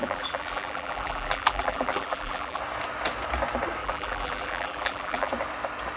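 Smartphone keyboard clicks from texting, short irregular taps several a second over a faint steady hiss.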